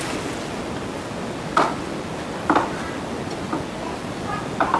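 A few light taps and knocks of raw chicken pieces and a hand against ceramic bowls while dredging the chicken in seasoned flour, over a faint steady hiss.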